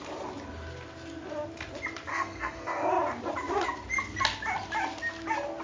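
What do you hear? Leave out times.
Young beagle puppies whining and yelping, several high cries that slide down in pitch and repeat on and off.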